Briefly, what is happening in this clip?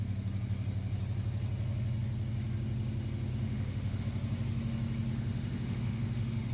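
The 1973 Plymouth Scamp's engine running at a steady idle.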